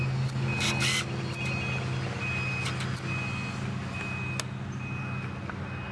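A vehicle's reversing alarm beeping, one steady high tone about once a second, over a steady low hum. A few sharp cracks cut through, the loudest about half a second in.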